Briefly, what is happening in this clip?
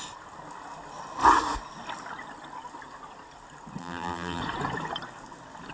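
Scuba regulator breathing, muffled through the camera's underwater housing.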